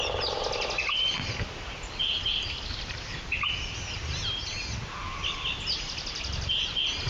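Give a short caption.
Several songbirds calling and singing in a morning chorus: many short chirps, whistles and trills overlap throughout, over a faint low rumble.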